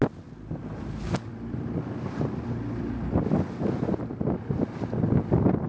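Wind buffeting the microphone and choppy sea splashing around a small motor launch, with a low steady engine hum underneath. A sharp click at the very start.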